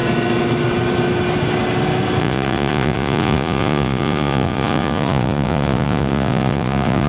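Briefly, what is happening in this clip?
Motorcycle engine running under way, heard from the rider's seat. Its note climbs slowly and falls back several times as the throttle is opened and eased, over a steady rush of wind.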